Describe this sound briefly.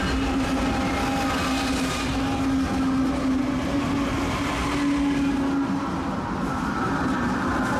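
Diesel-hauled BNSF freight train approaching and passing: the locomotive's engine drone grows louder throughout.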